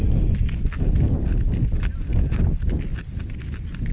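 Footsteps of someone walking at a steady pace on a concrete walkway, about two to three steps a second, over a continuous low rumble on the microphone.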